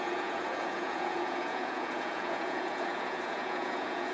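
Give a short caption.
Small metal lathe running steadily at fairly low speed while a boring bar cuts the bore of a workpiece spinning in the chuck: an even machine hum with a steady whine.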